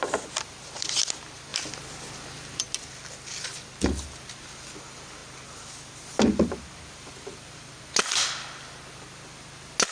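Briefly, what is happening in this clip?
Tippmann TPX paintball pistol, fitted with a home-milled valve, firing single shots over a chronograph.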